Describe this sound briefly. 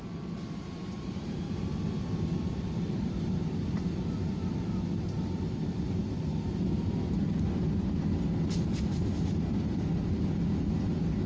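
Airbus A380's four jet engines spooling up to takeoff power, heard from inside the cabin as a loud, deep rumble during the takeoff roll.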